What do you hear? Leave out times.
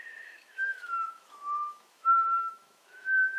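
A person whistling a string of short, clear notes, with a cat meowing back several times in between, answering the whistle.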